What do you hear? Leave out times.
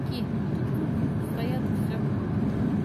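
Steady road noise of a car driving at speed, heard inside the cabin: tyre and engine rumble.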